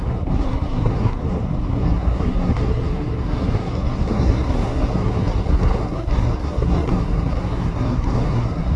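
Bajaj Pulsar RS200 motorcycle with its single-cylinder engine running steadily under way, mixed with rushing wind and road noise on the rider's microphone.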